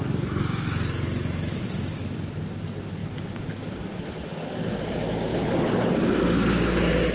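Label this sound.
engine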